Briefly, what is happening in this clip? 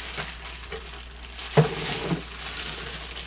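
Packaging material rustling and crinkling as it is handled during unboxing, with a few sharp knocks from the parts being moved.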